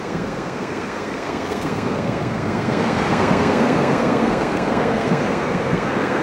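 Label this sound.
weir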